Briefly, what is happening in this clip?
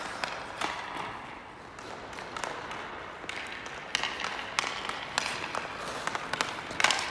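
Hockey skate blades scraping the ice, with the clack of a stick on pucks as a player stickhandles and shoots.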